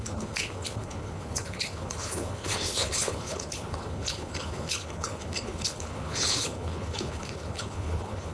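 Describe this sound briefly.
Close-miked eating of soft wontons in chili-oil broth: wet chewing with many sharp mouth clicks, and a few longer hissing slurps.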